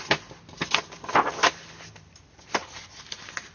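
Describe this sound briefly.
Paper pages and flaps of a handmade junk journal rustling and brushing as they are turned and handled.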